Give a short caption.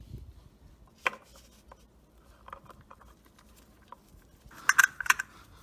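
Metal tool and oil filter clicks and clinks as a new oil filter is fitted and tightened by hand.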